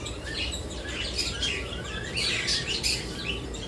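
Many small caged birds chirping at once, a dense overlapping chatter of short high chirps.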